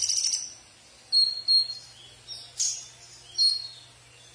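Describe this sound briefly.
Caged male van Hasselt's sunbird (purple-throated sunbird, the 'konin' or kolibri ninja) singing.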